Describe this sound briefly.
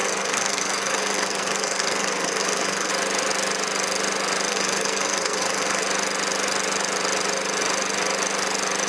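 Small engine in standard trim running steadily at a set speed, driving an electrical load of about 350 watts, with no change in pace.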